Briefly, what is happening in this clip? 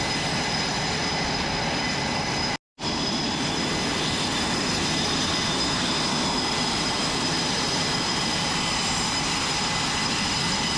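F/A-18 Super Hornet jet engines running on a carrier flight deck: a steady loud rushing noise with a high, even turbine whine.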